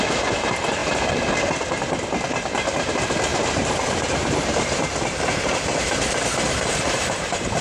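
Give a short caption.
Freight train of open-top and covered wagons rolling past, its wheels clattering over the rail joints in a dense, continuous clickety-clack over a steady rumble.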